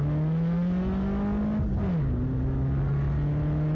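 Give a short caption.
Touring race car engine heard from inside the cabin, accelerating flat out from a race start.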